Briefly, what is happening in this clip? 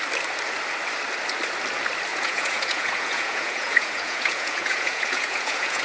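Shallow river water rushing steadily over rocks, with a few small knocks and splashes.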